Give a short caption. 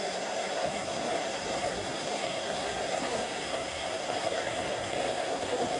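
Several OO gauge model trains running at once on a layout: a steady whir of electric motors with wheels rumbling along the rails.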